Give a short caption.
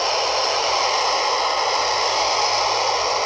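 Handheld radio's speaker giving a steady FM static hiss while tuned to the AO-51 satellite downlink.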